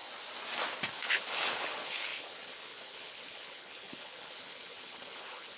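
Air hissing steadily out of a car tyre as it is let down, with a couple of light clicks about a second in.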